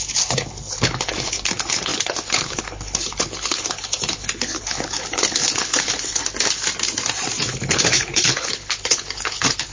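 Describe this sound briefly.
Rummaging in a plastic storage bin of dog treats: plastic treat packets crinkling, with many sharp clicks and knocks from the bin's lid and latch.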